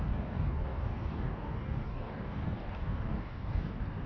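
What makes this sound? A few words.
wind noise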